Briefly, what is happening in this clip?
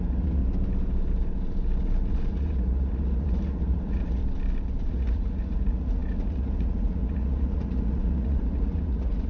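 Two-wheel-drive van driving steadily through a road tunnel, heard from inside the cabin: a loud, even rumble of engine and tyres on the snowy road surface.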